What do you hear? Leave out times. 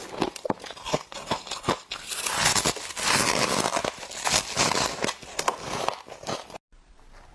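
Close-up crunching and crackling of freezer frost being bitten and chewed, dense rapid crackles like packed snow breaking.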